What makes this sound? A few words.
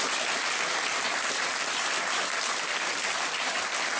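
audience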